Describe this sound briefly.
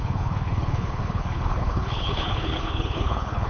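Honda CB350's single-cylinder engine running steadily under the rider while cruising in traffic.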